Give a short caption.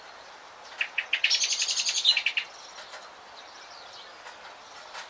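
Songbirds calling again and again over a steady patter of light rain.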